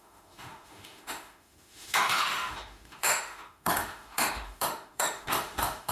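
Small hollow plastic Connect 4 Shots balls bouncing and clattering: starting about two seconds in, a quick run of sharp plastic clicks and pings, a dozen or so, with one short rattle among them.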